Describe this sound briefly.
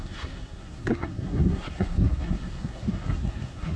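Footsteps up a grassy bank.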